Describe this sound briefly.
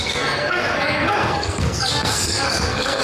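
Basketball dribbled on a hardwood court, repeated thumps, with many short sneaker squeaks and voices from players and spectators in the gym.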